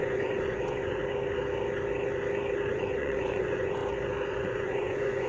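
A steady engine drone holding one constant pitch, with no change in level.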